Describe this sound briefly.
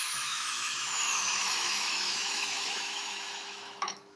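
Random orbital sander running against a wooden knife handle, a steady loud hiss.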